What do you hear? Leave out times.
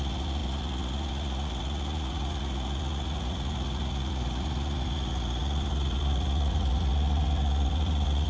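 Hoover DXOAG48AHC-84 front-loading washing machine spinning at high speed.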